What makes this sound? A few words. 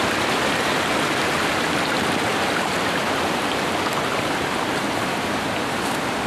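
stream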